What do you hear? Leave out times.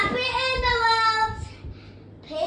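A child singing without words.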